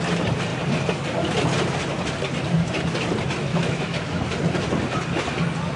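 Swan pedal boat's paddle wheel churning the water, a steady rattling clatter over a low rumble.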